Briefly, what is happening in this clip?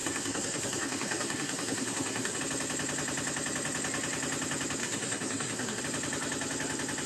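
Motorboat engine running steadily, a rapid even chugging, as the boat moves across the river.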